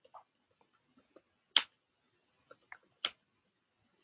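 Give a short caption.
Computer keyboard keys struck one at a time.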